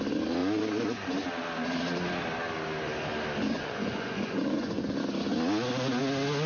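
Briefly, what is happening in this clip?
Suzuki RM250 two-stroke motocross engine being ridden hard, its revs climbing and dropping again and again as the throttle is worked.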